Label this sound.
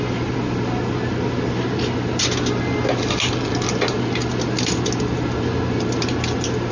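room hum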